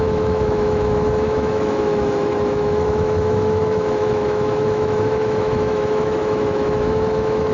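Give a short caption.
ZMR250 quadcopter's brushless motors and propellers giving a steady whine in flight, pitch holding nearly level with slight dips, heard from a camera mounted on the quad, over a hiss of rushing air.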